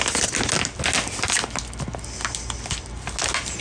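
Plastic bag crinkling and rustling in irregular crackles as it is handled and opened.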